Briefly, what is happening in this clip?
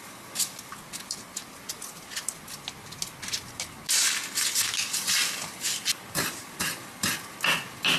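Kitchen knife chopping thawed shrimp on a wooden cutting board.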